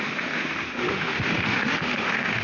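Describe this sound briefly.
Mountain bike rolling over a rocky, gravelly trail: tyres crunching and crackling on loose stones.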